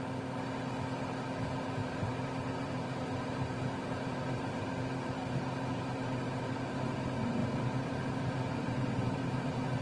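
Steady low machine hum with an even hiss, unchanging throughout and slightly louder near the end.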